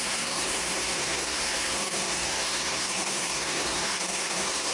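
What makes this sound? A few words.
pressure washer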